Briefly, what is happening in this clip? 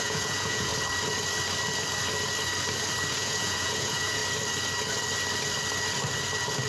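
Electric stand mixer running at a steady speed.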